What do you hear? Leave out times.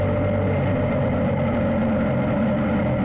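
BMW GS Adventure motorcycle's boxer-twin engine running at a steady pace while riding.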